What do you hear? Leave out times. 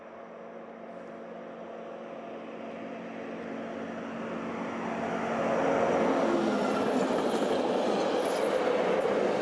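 V100 diesel-hydraulic locomotive hauling a construction train up a grade, apparently at full power.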